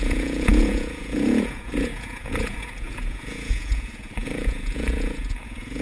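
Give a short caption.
Enduro dirt bike engine heard from on board, revving up and down over and over as the throttle opens and closes through the course, with repeated knocks and rattles from the bike over rough ground and wind rumble on the microphone.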